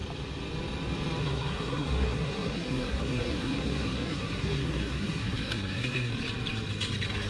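Sport motorcycle engines running and revving in a group of bikes, heard from the rider's own bike with wind noise; the engine pitch rises and falls. A few sharp clicks come near the end.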